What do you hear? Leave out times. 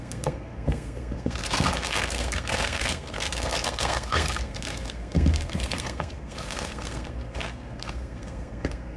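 Clear plastic bags crinkling as a boxed figure and its round display base are handled and unwrapped, with a few sharp knocks of parts against the box or table.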